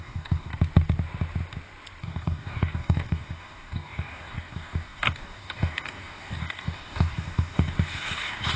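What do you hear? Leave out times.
Mountain bike descending a wet dirt trail, heard from a helmet camera: wind buffets the microphone in uneven gusts, and the bike and tyres rattle and click over the bumps.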